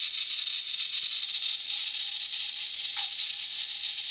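Clockwork mechanism of a Ricoh Auto Half half-frame film camera whirring steadily after being set off by accident, with a small click about three seconds in; the owner takes it for a self-timer running.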